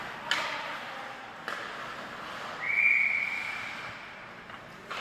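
A hockey referee's whistle blown once, a steady high tone lasting about a second and a half, about three seconds in. Before it come a couple of sharp knocks from sticks and puck, and another comes near the end.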